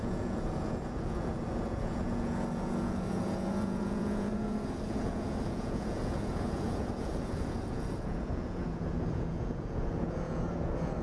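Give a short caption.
Classic race car's engine heard from inside the cockpit under racing load, with road and wind rumble.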